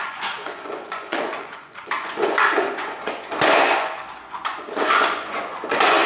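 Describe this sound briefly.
Irish terriers dragging and nosing plastic treat-puzzle toys across a tile floor: irregular clattering, knocking and scraping of hard plastic pieces on the tiles.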